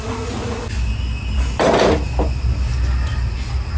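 Metal cookware clanking on a gas stovetop: two sharp knocks close together about two seconds in and a softer one just after, over a low steady hum.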